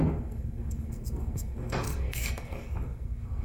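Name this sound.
paper handling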